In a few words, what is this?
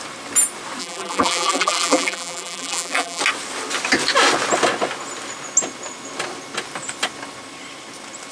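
rustling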